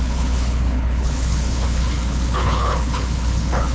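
Steady low mechanical hum of the food truck's running equipment. A few short metal scrapes of a spatula on the flat-top griddle come about two and a half and three and a half seconds in.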